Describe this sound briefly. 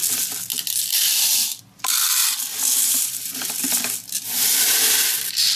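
Dry rice grains pouring into a plastic mixing bowl.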